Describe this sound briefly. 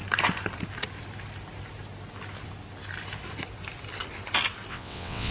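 Camera handling noise as a person wades up and picks it up.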